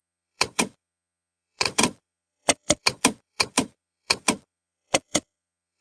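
Computer mouse button clicking, about nine clicks spread irregularly over several seconds, each heard as a sharp press and release.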